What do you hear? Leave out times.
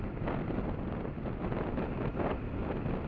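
Wind rushing over the microphone of a mountain bike's onboard camera as the bike rolls fast down a dirt fire road.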